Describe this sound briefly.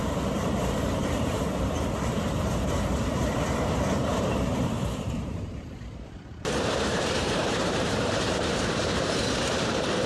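Freight train of tank wagons passing close below, hauled by a locomotive.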